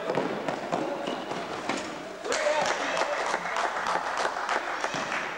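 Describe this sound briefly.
Basketball game in a large sports hall: a basketball bouncing on the court floor at intervals, amid players' shouts and calls that are never clear enough to make out as words.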